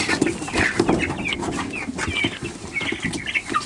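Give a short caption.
A flock of young chickens clucking and giving many short chirping calls, over rustling and knocking from handling.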